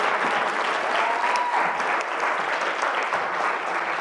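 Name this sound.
applause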